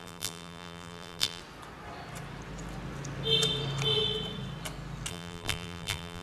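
Close-miked eating sounds from chewing spicy instant noodles: sharp, wet mouth clicks and lip smacks every second or so, coming faster near the end, with a brief squeaky sound about three and a half seconds in.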